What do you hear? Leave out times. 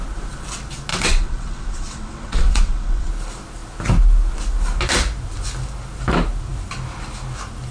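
Trading cards being handled and sorted by hand, each one set down or flicked onto the table.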